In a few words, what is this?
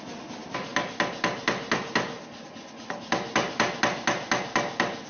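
hammer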